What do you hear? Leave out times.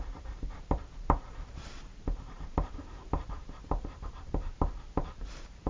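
Wax crayon rubbing on toothy cardstock.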